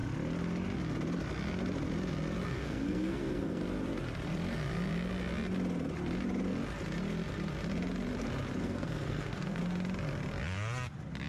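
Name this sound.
motorcycle engine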